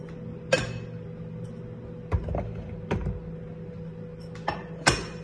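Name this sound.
blender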